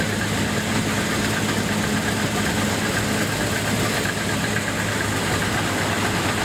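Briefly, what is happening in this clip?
Case IH 7120 combine with a MacDon draper header running steadily while harvesting soybeans.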